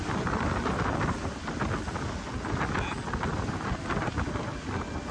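Wind buffeting the microphone over the rush of water from a motorboat running at speed, with a heavy low rumble throughout.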